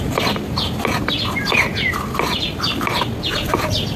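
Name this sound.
knife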